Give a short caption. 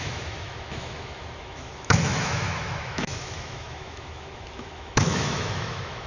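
Volleyball serves.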